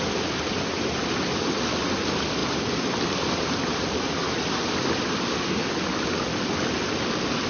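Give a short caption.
Small creek's water running steadily: a constant rushing.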